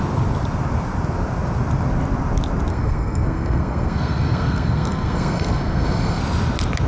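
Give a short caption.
Steady low outdoor rumble.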